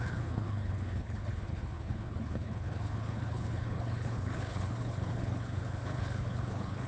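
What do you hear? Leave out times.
ATV engine running steadily while riding along a dirt trail, with a deep, even drone.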